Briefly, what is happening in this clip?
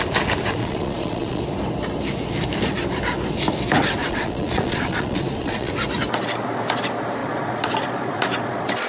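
Kitchen knife dicing raw chicken on a plastic cutting board: irregular taps of the blade on the board with slicing and scraping strokes.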